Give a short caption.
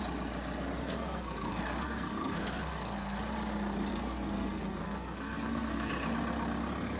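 Skid steer loader's engine running steadily while the machine drives, heard from inside the operator's cab.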